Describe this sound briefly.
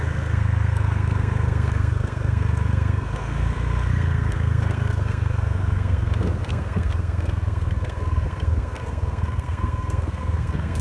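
Motor scooter running at low riding speed, a steady heavy low rumble, with a few faint clicks and rattles.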